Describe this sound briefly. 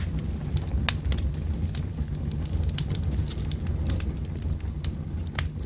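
Fire burning.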